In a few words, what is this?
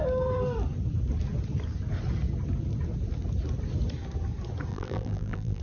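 rooster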